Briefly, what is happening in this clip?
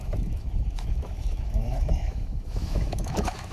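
Water splashing and slapping beside a kayak as a hooked bass thrashes at the surface, over a steady low rumble of wind on the microphone, with scattered small knocks.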